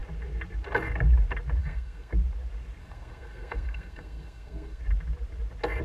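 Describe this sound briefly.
Wind buffeting the microphone of an action camera mounted low on a Musto Skiff, with water rushing and splashing along the hull as the dinghy sails through a gybe.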